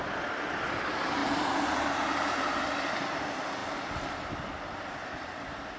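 A passing vehicle: a steady rumble with a faint hum that swells to its loudest one and a half to two and a half seconds in, then fades.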